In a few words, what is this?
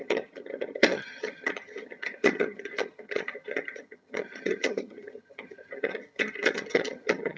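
ratchet wrench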